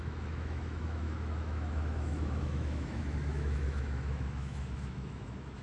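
Electric drive motor and geared drivetrain of a scale RC crawler truck whirring as it drives slowly over grass, a steady low hum that shifts in pitch about three seconds in.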